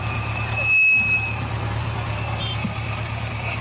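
Van engine idling close by, a steady low drone. A brief high tone cuts in about half a second in.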